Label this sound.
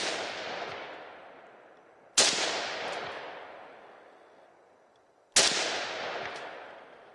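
rifle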